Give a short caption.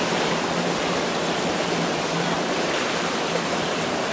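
Steady rush of waves and wind at a rough inlet, with a faint boat engine hum underneath.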